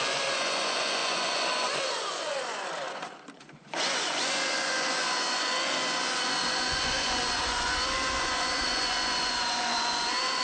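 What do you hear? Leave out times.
Milwaukee M18 Fuel cordless chainsaw, its brushless electric motor whining steadily as the chain cuts through a log.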